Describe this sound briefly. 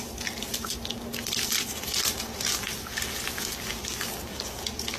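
Dyed powdery blocks crushed and snapped by hand. Sharp crunchy cracks come at irregular intervals, with softer crumbling and the rustle of powder between them.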